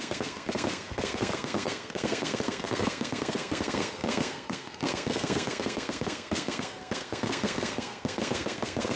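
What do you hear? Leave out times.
Aerial fireworks display: shells bursting in a dense, continuous barrage of overlapping bangs and crackling.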